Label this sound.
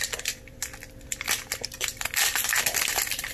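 foil wrapper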